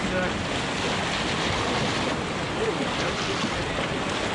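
Sea waves washing against the boulders of a rock jetty, with wind on the microphone: a steady, even rush of surf.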